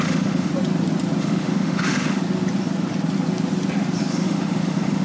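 Short breathy snorts from cavalry horses, coming about every two seconds, over a steady low hum.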